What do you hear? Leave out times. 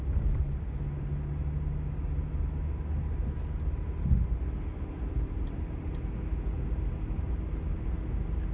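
Car road noise and engine hum heard from inside the cabin while driving.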